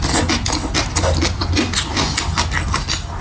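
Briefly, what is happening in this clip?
Close-miked eating: wet chewing and lip smacks while eating braised pork belly, choy sum and bean sprouts, with chopsticks clicking on the food and plate. The sounds come as many irregular short clicks and smacks.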